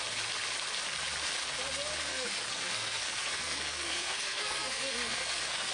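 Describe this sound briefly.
Water falling steadily into a shallow pool: a constant rushing splash, with voices faintly under it.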